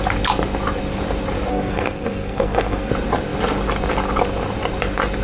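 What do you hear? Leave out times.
Close-miked chewing: a person eating with the mouth closed, with faint, irregular small wet clicks and crunches.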